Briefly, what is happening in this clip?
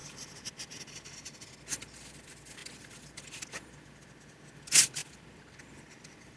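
Craft knife cutting through a paper pattern on a cutting mat: faint scratchy strokes with a few sharp ticks.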